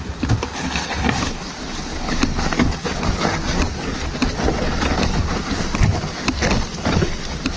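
Mountain bike rolling downhill over a leaf-covered dirt trail: steady tyre noise on dirt and leaves, broken by frequent knocks and rattles as the bike goes over bumps and roots.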